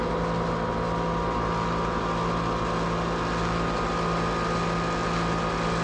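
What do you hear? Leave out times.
Old Trane commercial air-conditioning unit running with a steady mechanical hum made of several fixed tones.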